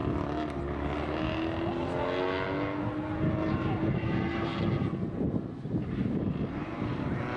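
Rally car engine running at high revs, its note climbing steadily for about five seconds, then a new rising note near the end.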